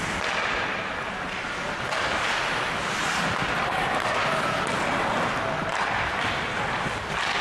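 Ice hockey play: an irregular series of sharp knocks and cracks from sticks, puck and boards, over a steady noisy background.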